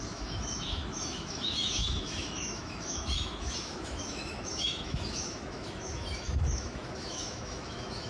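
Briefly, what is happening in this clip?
Alexandrine parakeets chirping: many short, high chirps scattered throughout, with occasional low thumps.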